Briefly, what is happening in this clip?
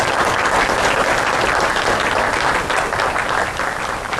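Audience applauding.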